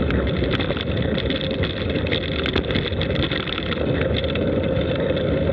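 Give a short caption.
Steady running noise from a camera mounted on a vehicle moving slowly over a rough forest road: an even rumble and drone with scattered small clicks and knocks.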